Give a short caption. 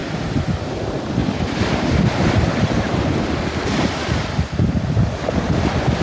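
Small ocean waves breaking and washing up a sandy beach in a steady surf wash, with wind buffeting the microphone in irregular low gusts.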